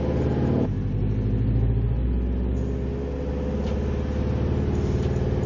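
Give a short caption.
Scion FR-S's 2.0-litre flat-four boxer engine through a Tomei full titanium exhaust, headers and joint pipe, heard from inside the cabin, revving up and down through gear changes.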